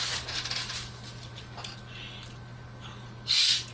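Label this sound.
soda bottle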